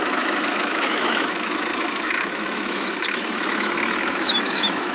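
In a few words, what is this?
motor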